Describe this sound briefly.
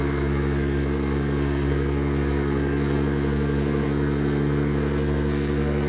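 Nissan GT-R R35's twin-turbo V6 through a 102 mm straight-pipe exhaust, running with a steady, even drone at one constant engine speed.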